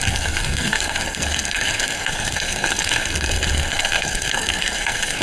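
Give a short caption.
Underwater ambience heard through a camera housing: a steady hiss with dense, faint crackling clicks and an occasional low thud.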